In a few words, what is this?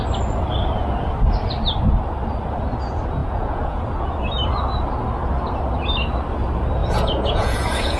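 bird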